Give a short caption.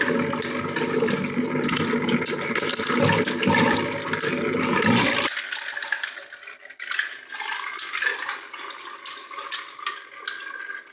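A motorized toy tornado maker running: its small motor whirring as the water churns in the clear tube, with many small clicks and taps.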